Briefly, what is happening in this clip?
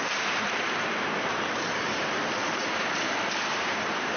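Steady, loud wash of noise from an indoor ice hockey rink during play, with no single sound standing out.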